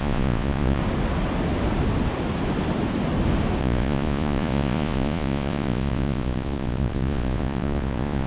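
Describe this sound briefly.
Ocean surf breaking continuously against concrete tetrapods and a pebble shore: a steady rush of foaming water with a deep rumble underneath.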